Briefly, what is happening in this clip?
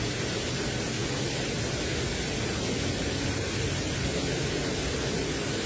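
Waterfall roaring, a steady loud rush of falling water.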